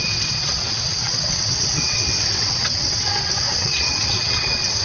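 Steady high-pitched insect drone, with short thin tones repeating every second or so and a low rumble underneath.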